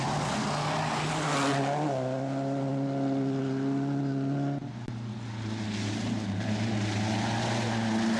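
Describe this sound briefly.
Rally cars at full throttle on a gravel stage.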